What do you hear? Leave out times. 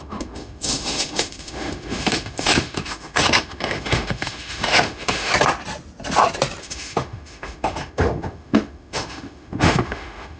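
Cardboard headphone box and packaging being handled and opened.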